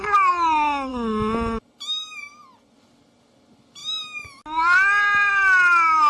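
A cat yowling in long, drawn-out wails like a crying baby. A long yowl falls in pitch over the first two seconds, two short, higher cries come in the middle, and a second long, loud yowl starts near five seconds.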